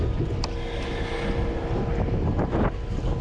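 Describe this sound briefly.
Strong wind buffeting the microphone over a small boat's motor running with a steady hum, in rough, windy seas.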